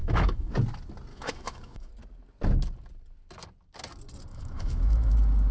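Car keys jangling and clicking, then a car door shutting with a heavy thud about two and a half seconds in. Near the end the car's engine starts and settles into a steady low hum.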